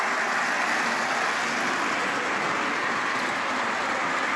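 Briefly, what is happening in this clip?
O gauge model trains running on the layout track.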